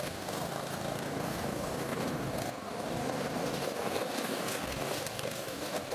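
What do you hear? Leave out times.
Small Tecumseh engine of a Yerf-Dog go-kart buggy running steadily under throttle as the buggy drives over dirt.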